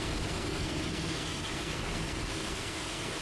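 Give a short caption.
Vulcan hybrid rocket engine firing on a static test stand.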